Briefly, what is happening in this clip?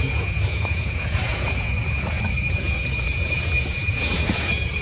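Steady insect chorus: a continuous, unchanging high whine over a low background rumble, with a few faint ticks here and there.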